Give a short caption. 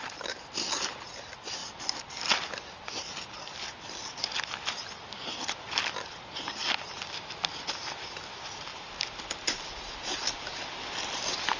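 Dry twigs and kindling snapping and crackling in a Dakota fire pit, many short sharp clicks in quick irregular succession as the fire lay is built and lit.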